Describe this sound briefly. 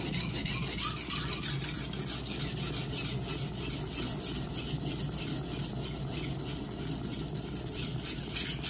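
Stainless-steel santoku blade (Victorinox Grand Maitre) being stroked rapidly back and forth on a 400-grit vitrified diamond whetstone: a continuous gritty, rasping scrape made of many quick strokes. The edge bevel is being set at about 17 to 18 degrees on the coarse stone.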